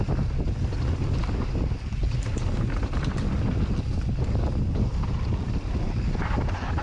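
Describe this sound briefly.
Wind buffeting the microphone of a camera on a mountain bike riding downhill, over a steady rumble of tyres on a dirt trail, with a few knocks and rattles from bumps.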